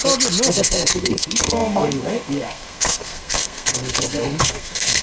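Several sharp, raspy scrapes of a ferro rod being struck to throw sparks onto tinder, over men's voices talking in the background.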